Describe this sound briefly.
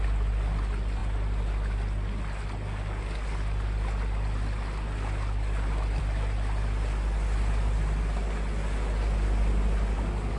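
Open tour boat's motor running steadily under way, with the wake water churning and rushing behind the stern.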